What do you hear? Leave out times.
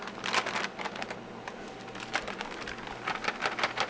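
Paper flour sack crinkling and crackling as it is handled and emptied, in two bursts of rapid crackles over a steady background hiss.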